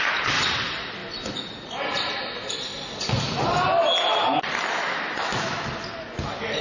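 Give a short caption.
Indoor volleyball rally: sharp hits of the ball being played, with voices shouting in a large sports hall.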